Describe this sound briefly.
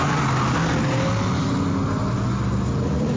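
Several cars' engines accelerating hard down a race track straight, one after another. Their pitch climbs through each gear, drops back at the shifts and falls away as each car passes.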